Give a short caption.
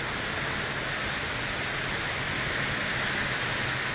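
WashTec SoftCare2 Pro rollover car wash at work: rotating foamed-polyethylene brushes sweeping over a car amid water spray, a steady rushing noise over a steady low hum.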